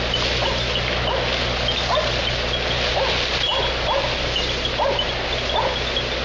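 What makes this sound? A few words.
dog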